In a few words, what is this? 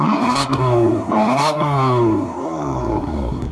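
car exhaust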